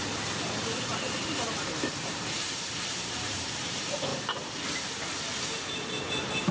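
Sauce sizzling and steaming in a hot wok, a steady hiss, with a couple of sharp clicks of the metal ladle against the wok near the middle and the end.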